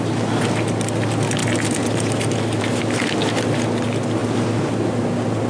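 Small clicks and snips of a hand wire stripper/crimper working the insulation off a thin wire: a sharp click at the start, scattered light ticks, and a pair of clicks about three seconds in, over a faint low steady hum.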